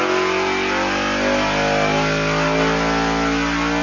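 A carburetted 5.3-litre GM V8 at full throttle on an engine dyno, running on E85R fuel, its pitch climbing steadily through a power sweep.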